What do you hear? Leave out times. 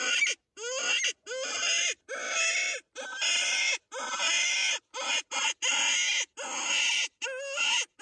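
Predator-hunting distress call.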